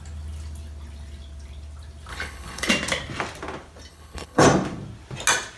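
Water poured from a glass jar into a glass measuring cup, faint at first, followed near the end by two sharp clinks of glassware, about a second apart.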